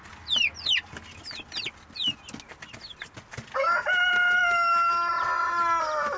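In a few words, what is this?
chickens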